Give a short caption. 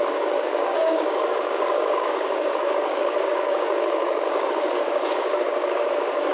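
JCB backhoe loader's diesel engine running steadily under load while the backhoe arm digs.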